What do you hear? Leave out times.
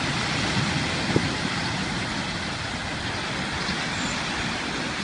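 Small waves washing onto a sandy beach.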